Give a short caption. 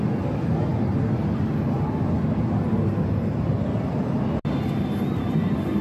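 Loud, steady din of a pachislot parlour, many machines' sounds blending into one wash.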